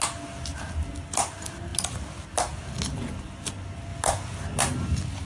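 Fingers poking and squeezing foamy bubbly slime made with shaving cream and foaming hand soap. It gives sharp little pops and clicks at irregular moments, roughly one a second.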